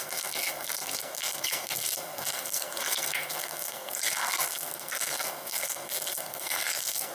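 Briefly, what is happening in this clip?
Silicone spatula mashing baked sweet potato against a glass bowl and folding it into cream cheese: a steady run of short, irregular scrapes and soft crackles.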